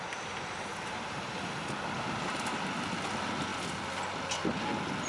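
Caterpillar hydraulic excavator's diesel engine running steadily as it demolishes a building, with a few faint knocks and clatters of debris.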